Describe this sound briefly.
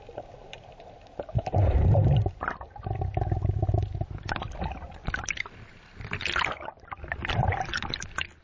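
Underwater sound picked up by a GoPro in its waterproof housing.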